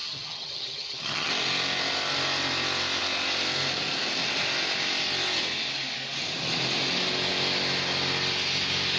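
A power tool starts up about a second in and runs steadily with a loud hiss over a low hum, easing off briefly around six seconds in before picking up again.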